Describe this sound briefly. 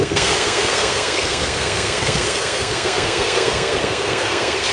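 Small waves breaking and washing up a sandy beach, with wind buffeting the microphone.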